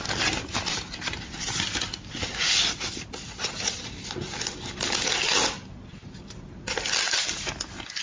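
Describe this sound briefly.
Protective paper wrap rustling and crinkling in irregular bursts as it is pulled off a hair dryer's handle and handled.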